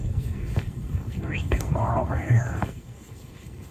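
A person whispering faintly for about a second, from about one and a half seconds in, over a low rumble of handling and wind noise.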